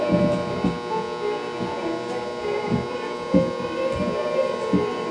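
Cloth rubbing polish over the wooden front of an Ogee clock case, with a few soft knocks as the case is handled, over a steady hum.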